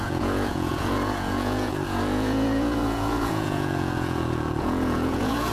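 Honda CRF110 pit bike's small single-cylinder four-stroke engine running under throttle while being ridden, its pitch rising and falling as the throttle is worked, with a brief dip and climb again near the end.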